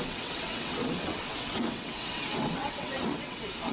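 Hunslet Austerity 0-6-0 saddle tank steam locomotive working hard with a train of Mk1 coaches, heard from a carriage: regular exhaust beats a little over one a second over a steady hiss.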